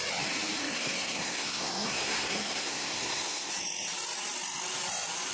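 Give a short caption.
Aircraft turbine engines running, a steady rushing noise with a thin high whine.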